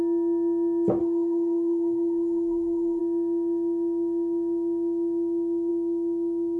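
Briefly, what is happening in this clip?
A hand-forged singing bowl ringing on after being struck: one steady tone with a few faint overtones, slowly dying away.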